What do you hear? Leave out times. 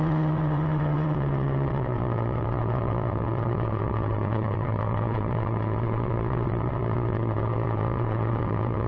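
Motorcycle engine running steadily while riding, its pitch easing up briefly.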